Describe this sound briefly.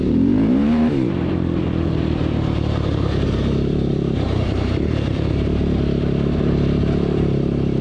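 Engine running steadily.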